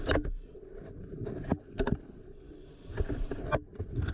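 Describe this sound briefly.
Muffled rushing water and bubbling with scattered sharp clicks and knocks, as picked up by a diver's camera in its underwater housing.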